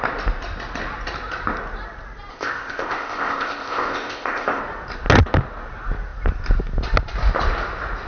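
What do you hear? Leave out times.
Paintball markers firing in scattered, irregular pops and snaps.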